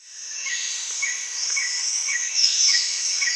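Birds and insects calling: a short chirp repeats about twice a second over a high, steady hiss of calls, with a few higher whistles sliding downward.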